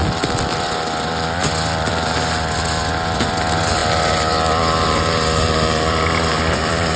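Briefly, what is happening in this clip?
Small gas engine of lawn-care power equipment running steadily.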